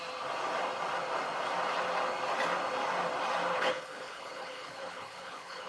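Hand-held immersion blender running steadily in a glass jug, whirring as it blends tahini, roasted garlic, lemon juice and oil into a thick emulsified sauce. The sound drops a little about four seconds in.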